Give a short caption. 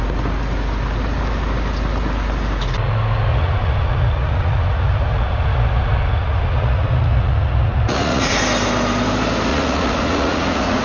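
Mercedes-Benz Arocs tipper truck's diesel engine running under load as it drives over gravel, heard in several spliced shots whose engine note and noise change suddenly from one to the next.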